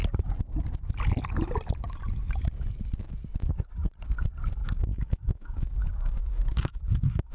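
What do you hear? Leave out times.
Sea water churning and sloshing around an action camera as it dips in and out of shallow surf. There is a heavy low rumble with many sharp knocks and splashes of water against the camera.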